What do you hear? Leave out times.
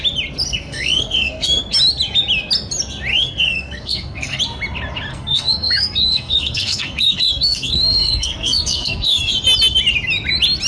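Female Oriental magpie-robin singing a loud, unbroken run of quick, sweeping whistled notes and chirps.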